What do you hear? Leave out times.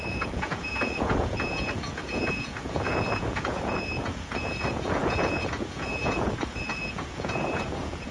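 2017 Case CX160D excavator's 112 hp Tier 4 diesel running.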